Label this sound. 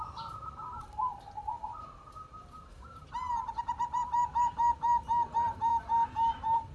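zebra dove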